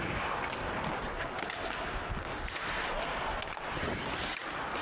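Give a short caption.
Ice hockey skates carving and scraping the ice as the player skates.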